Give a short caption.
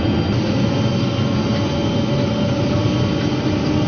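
Fendt 720 Vario tractor's six-cylinder diesel running steadily under load while pulling a seed drill through the field.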